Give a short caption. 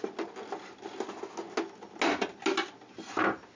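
Hard plastic side panels of a large toy vehicle being unclipped and handled: a scattered series of short clacks and knocks.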